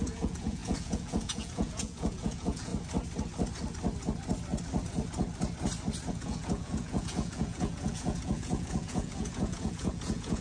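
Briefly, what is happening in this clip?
Antique stationary flywheel gas engines running.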